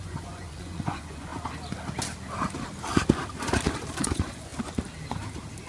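Hoofbeats of a quarter horse mare moving on soft sandy arena ground, an irregular run of dull thuds that grows loudest about two and a half to four seconds in as she passes close.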